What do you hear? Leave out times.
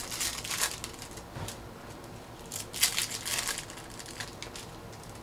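2022 Donruss Elite football card foil packs being torn open and their wrappers crinkled.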